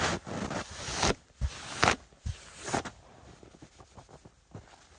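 Crunching and rustling movement or handling noises: several loud ones in the first three seconds, then fainter scattered clicks.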